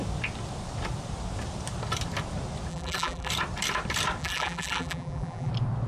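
A ratchet wrench with a T30 Torx socket clicks as screws are backed out of the outboard's lower cowling panel. There are a few scattered clicks, then a quick run of about eight clicks roughly three seconds in, over a steady low hum.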